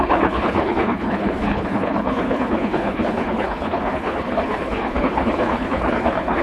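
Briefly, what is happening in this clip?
Steam locomotive working hard up a steep 1-in-49 gradient: a fast, steady beat of exhaust chuffs with train noise on the rails.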